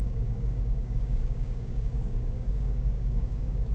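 Steady low room hum, with a few brief, faint high squeaks from a marker writing on a glass lightboard, two about two seconds in and one near the end.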